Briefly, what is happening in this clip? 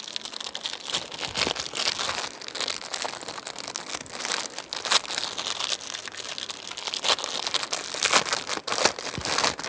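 Packaging crinkling and crackling close to the microphone as it is handled, a dense run of sharp crackles that swells and eases irregularly.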